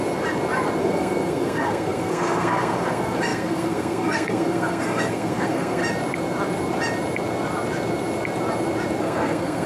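A flock of geese honking, a steady, fairly faint chorus of many overlapping calls, with a few short sharp ticks in the second half.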